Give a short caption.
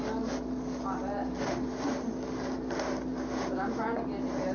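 Wooden spoon stirring thick, sticky pizza dough in a glass mixing bowl.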